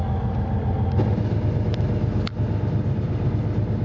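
Steady low hum of a commercial fishing boat's engine running, with two short sharp clicks about two and two and a half seconds in.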